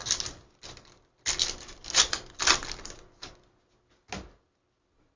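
Foil trading-card pack wrapper being torn open and crinkled by hand: a run of crackly rustles over about three and a half seconds, then one short rustle.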